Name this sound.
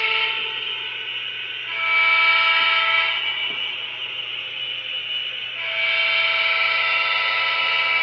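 model train horn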